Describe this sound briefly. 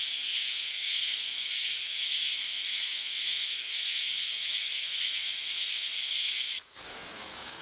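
A chorus of night insects.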